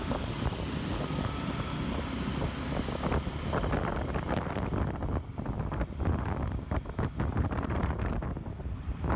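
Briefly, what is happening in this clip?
Motorcycle engine running steadily while riding slowly in traffic, with other vehicles' engines around.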